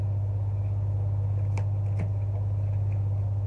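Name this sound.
playing cards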